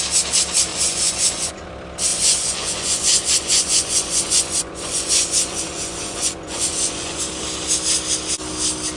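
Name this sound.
brush scrubbing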